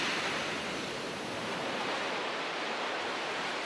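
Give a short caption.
Ocean surf.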